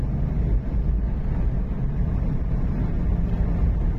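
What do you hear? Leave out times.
Car driving along a wet highway, heard from inside the cabin: a steady, loud low rumble of engine and tyres.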